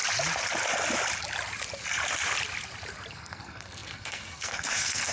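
Bare feet running and wading through shallow muddy water, splashing: heavy splashing for the first couple of seconds, a quieter stretch, then sharp splashes again near the end.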